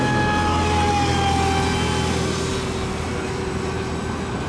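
Radio-controlled racing boats running flat out across the water, their motors giving a high whine. The pitch slides slowly lower as one passes, and it grows a little quieter about halfway through. A steady low rumble runs underneath.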